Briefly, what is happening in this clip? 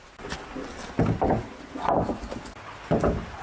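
Hammer driving a nail into a wooden roof board.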